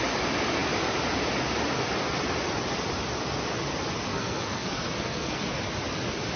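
A rocky stream rushing over boulders in whitewater cascades: a steady, even rush of water.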